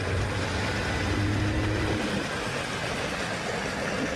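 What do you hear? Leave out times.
Small Yamaha vehicle's engine running while driving along a street, over road and wind noise. The engine note sinks slowly.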